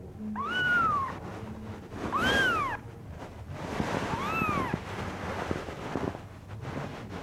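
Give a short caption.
A very young Norwegian Forest Cat kitten mewing.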